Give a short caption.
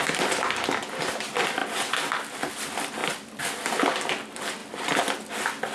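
Plastic bag of all-purpose flour crinkling and rustling as it is handled, folded and clipped shut, with many small clicks.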